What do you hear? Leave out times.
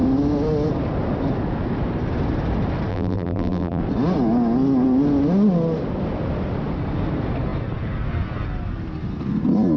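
Dirt bike engine revving hard and easing off over and over, its pitch climbing and dropping as the rider accelerates and backs off around a motocross track, heard from a helmet-mounted camera.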